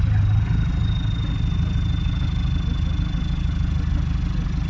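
An off-road 4x4's engine idling steadily, with a faint high whine that drifts slightly lower in pitch.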